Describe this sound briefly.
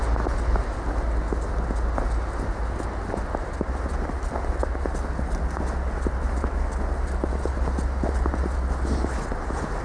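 Footsteps crunching and squeaking irregularly in snow, over a steady low rumble of city traffic.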